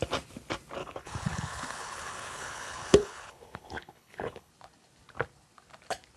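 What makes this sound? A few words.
pouring soda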